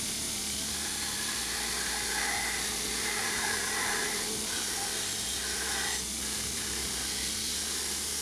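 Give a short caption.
Belt grinder running, its abrasive belt grinding a steel knife blade blank as the blade is pressed against it, a steady hissing rasp.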